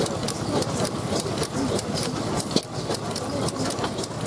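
1906 Fairbanks Morse 2 hp engine with low-tension friction-drive ignition running steadily, with rapid mechanical clicking from its exposed ignitor and valve linkage.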